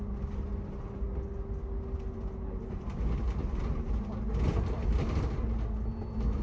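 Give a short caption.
Inside a moving Hong Kong double-decker: a steady engine drone and rumble from the ride, with a couple of louder knocks.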